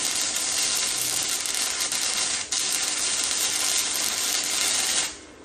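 Electric arc welder welding a metal brace onto a motorcycle's tubular seat loop: a steady crackling hiss of the arc that cuts off about five seconds in.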